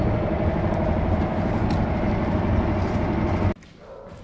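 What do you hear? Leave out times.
Metal lathe running and turning a steel suspension top-mount plate: a loud, steady machine rumble with faint clicks.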